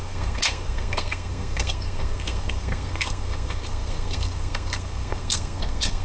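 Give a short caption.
Close-miked eating of a large black tiger prawn.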